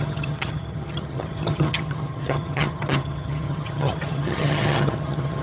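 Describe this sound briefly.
Close-up eating sounds from a mouthful of rice and pork: wet lip smacks and chewing clicks scattered throughout.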